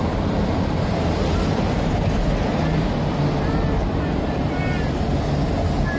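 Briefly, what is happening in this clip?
Steady rumble of a car's engine and tyres while it drives through a road tunnel, even and unbroken throughout.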